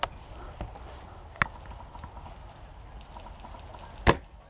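Airsoft guns firing: a few scattered sharp cracks, the loudest one near the end, over a low rumble of wind on the microphone.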